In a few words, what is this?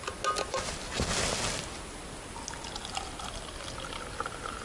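thermos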